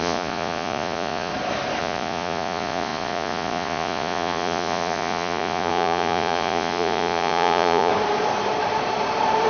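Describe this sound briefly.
TTC T-1 subway train running on open track, heard from inside the train: a steady whine over rumbling rail noise.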